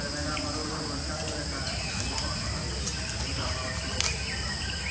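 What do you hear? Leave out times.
Forest ambience: a steady high-pitched insect drone with many short chirping calls over a low rumble.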